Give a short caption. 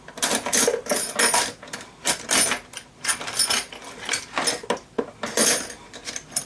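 Small metal drill bits clinking and rattling as they are sorted by hand and tried in a Dremel rotary tool's collet: many irregular light metallic clicks.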